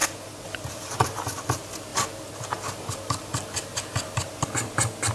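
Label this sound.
paintbrush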